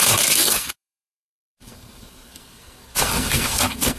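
Car tyre crushing a plastic toy excavator, a loud crunching crackle that stops after about a second. After a short dead silence, a car tyre rolls over water balloons: several sharp pops and cracks near the end, over the low hum of the car's engine.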